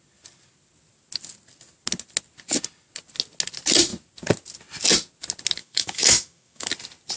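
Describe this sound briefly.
Hand-worked slime popping: a large batch of thick, stretchy slime being pulled and pressed, giving scattered small pops and clicks.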